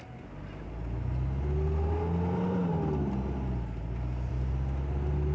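Motorhome engine accelerating as it pulls onto a busy road. Its pitch rises, drops at a gear change about two and a half seconds in, then rises again.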